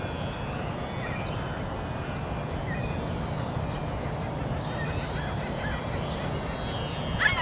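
Electric motor and propeller of a ParkZone UMX Polecat ultra-micro RC plane whining faintly, the pitch sweeping up and down as the plane throttles and passes, over a steady low rumble. A short wavering bird call comes near the end.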